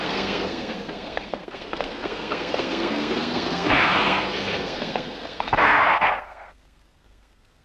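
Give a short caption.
Heavy gunfire with explosions.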